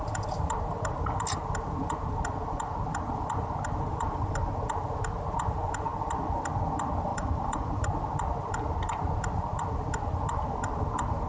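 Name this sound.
turn signal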